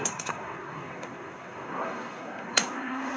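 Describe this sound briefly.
Small metal carburetor parts clinking and clicking as they are handled and fitted, with a few sharp clicks.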